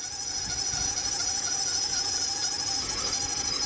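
Car engine's accessory belt drive squealing loudly with the engine running, a steady high-pitched squeal, while WD-40 aerosol is sprayed onto the belt and hisses. The owner suspects the serpentine belt or one of its pulleys.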